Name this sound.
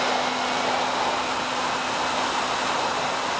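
RC plane motor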